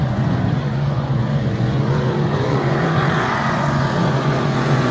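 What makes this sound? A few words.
boat engine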